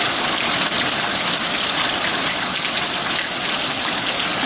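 Heavy rain pouring down on a wet dirt road and grass: a dense, even hiss that holds steady throughout.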